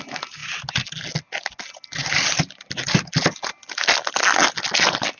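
Foil wrappers of trading card packs crinkling and tearing as they are handled and opened, in irregular bursts, loudest about four seconds in.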